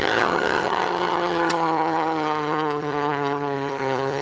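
Single-engine aerobatic propeller plane in flight overhead, its engine and propeller drone sliding steadily down in pitch as it flies past.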